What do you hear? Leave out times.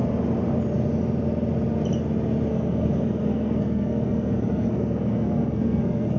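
Neoplan N 4416 Centroliner city bus heard from inside the cabin while driving.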